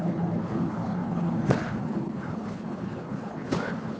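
Medicine ball landing with a sharp smack during repeated squat-and-throw reps, one hit about every two seconds: twice, about 1.5 s in and near the end.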